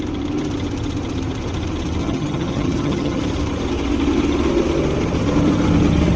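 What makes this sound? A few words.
motor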